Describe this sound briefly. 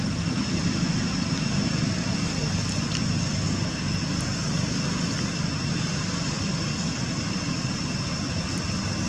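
Steady low rumble with a faint, constant high-pitched whine over it. It is even throughout, with no distinct knocks or calls.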